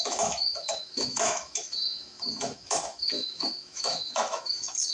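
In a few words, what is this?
hand tools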